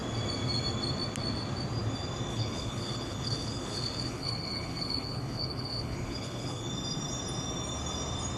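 JR 115-series electric train braking to a stop, its brakes and wheels squealing in several high, wavering tones over a low running rumble, with a single sharp click about one and a half seconds in.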